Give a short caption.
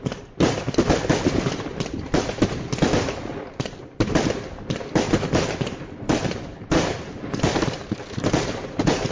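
Fireworks going off in a rapid, unbroken run of bangs, pops and crackles as shells launch and burst overhead.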